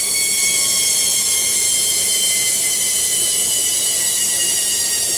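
Logik front-loading washing machine on its spin cycle, the drum turning fast with a steady high-pitched motor whine that falls slightly in pitch.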